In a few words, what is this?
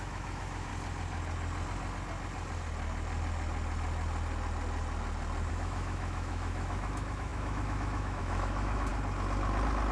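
truck engine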